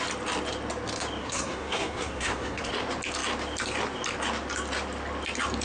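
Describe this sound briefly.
Cutlery clinking and scraping against stainless steel plates in many short, irregular clicks.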